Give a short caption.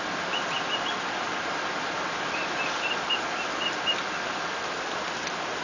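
Steady background hiss, with two runs of faint, short high chirps.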